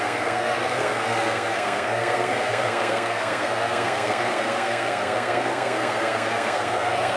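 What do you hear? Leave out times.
Several small motorcycle engines running and revving continuously as the bikes circle inside a steel-mesh globe of death. Their pitches overlap and keep rising and falling.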